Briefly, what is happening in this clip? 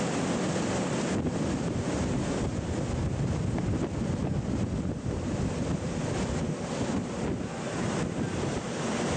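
Strong wind buffeting the microphone, a lot of wind noise over the rush of seas breaking and foaming along a square-rigged sailing ship's hull as it runs before a gale. Steady and loud, with a few brief lulls.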